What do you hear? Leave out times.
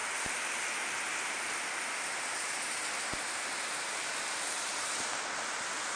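Rain falling steadily, an even hiss that holds without let-up.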